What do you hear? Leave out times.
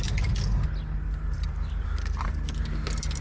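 Fishing rods and reels clicking and rattling as they are handled and carried, over a steady low engine hum.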